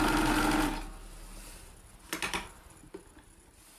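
Kenmore 1802 sewing machine running a straight stitch through stretch knit, then stopping about a second in. A little over two seconds in there is a quick cluster of three sharp clicks.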